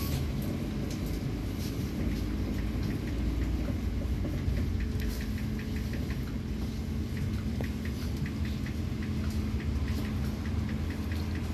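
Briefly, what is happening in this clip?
Cabin sound of a ZiU-682 trolleybus on the move: a steady low rumble of tyres and body on the road.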